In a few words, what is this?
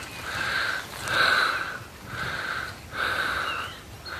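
breathing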